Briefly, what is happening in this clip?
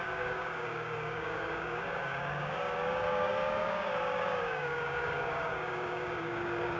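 Multirotor drone's electric motors and propellers whining steadily as it flies, the pitch wavering up and down with small rises as it manoeuvres.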